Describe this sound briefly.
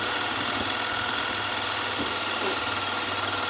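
Honda CB Twister's single-cylinder engine running at low speed on a rough dirt road.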